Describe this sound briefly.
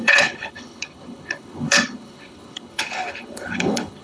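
Plastic toy locomotive being taken apart by hand: irregular clicks, taps and knocks of plastic parts, wheels and small metal screws handled and set down on a hard tabletop.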